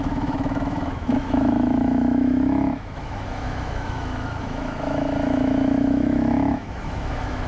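Honda CBR250R's single-cylinder engine, breathing through a BMC performance air filter, pulling at low speed: two stretches of louder, steady-pitched throttle, each about one and a half to two seconds, each cut off suddenly as the throttle closes.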